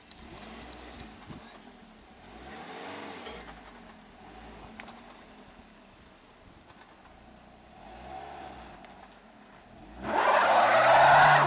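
Car engine revving up and down in short bursts as the car crawls over rocks on a rough track. Near the end it revs harder, with a loud harsh rushing noise for about a second and a half.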